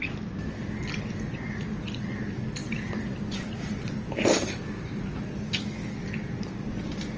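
Fingers scraping and squishing wet green food around a steel plate, with small wet clicks and mouth sounds of eating. One louder noise comes about four and a half seconds in, and a sharp click a little over a second later. A steady low hum runs underneath.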